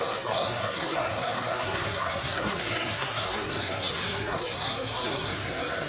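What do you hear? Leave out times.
Basketballs bouncing on a hardwood gym floor, steady throughout, with indistinct voices of players echoing in a large gym.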